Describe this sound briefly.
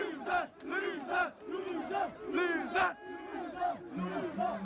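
A stadium crowd of cricket fans shouting and chanting.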